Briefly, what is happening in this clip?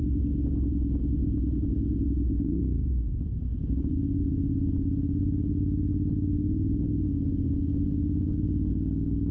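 Ducati Monster 696's air-cooled L-twin engine through a Termignoni exhaust, heard from the saddle while riding.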